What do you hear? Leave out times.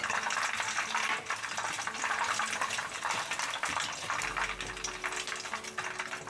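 Hot fried chicken pieces being tossed in sauce in a glass bowl.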